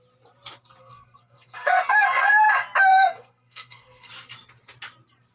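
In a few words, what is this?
rooster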